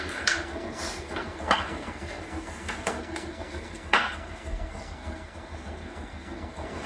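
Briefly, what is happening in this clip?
1970 Heidelberg Windmill platen letterpress running.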